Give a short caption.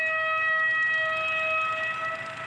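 Air horn of a Pakistan Railways HBU-20 diesel-electric locomotive, held in one long steady blast as the express bears down on people at the track.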